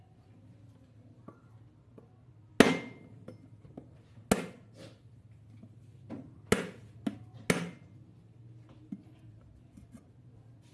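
A whole husked coconut held in the hand and struck with a knife to crack its shell: four sharp knocks starting about two seconds in, one to two seconds apart, with a few lighter taps between.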